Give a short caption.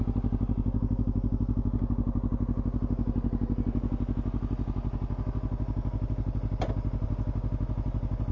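Yamaha R25's 250 cc parallel-twin engine idling through a Proliner TR1R slip-on exhaust, revved in short blips.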